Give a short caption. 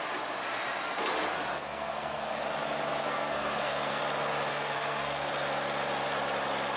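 Fendt 724 Vario tractor's six-cylinder diesel working a buckrake through maize silage, its engine note shifting with load several times, with a thin high whistle that rises and falls.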